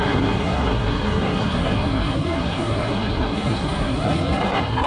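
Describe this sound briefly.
Street traffic at a tram junction: cars driving past and an articulated E-class electric tram running by on its rails.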